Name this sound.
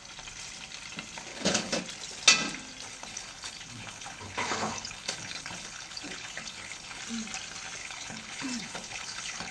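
water tap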